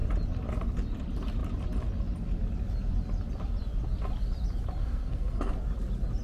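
Footsteps of a person walking: scattered knocks at an uneven pace over a steady low rumble.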